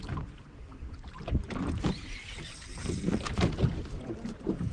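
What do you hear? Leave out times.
Irregular knocks and bumps aboard a small fishing boat, over a low rumble of wind on the microphone.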